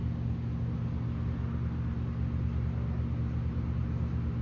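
Steady low mechanical drone with an even hum, unchanging throughout, from a machine running in the background.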